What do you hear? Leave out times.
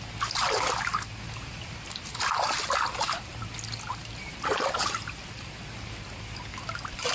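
Water splashing and pouring in about ten short, irregular bursts as a large coconut snail is dipped and rinsed by hand in shallow stream water, with water draining out of its shell. A faint steady stream runs between the bursts.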